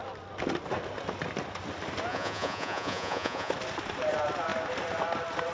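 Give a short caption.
A horse galloping through a shallow water jump, hooves splashing and striking in quick succession, with spectators' voices and calls around it.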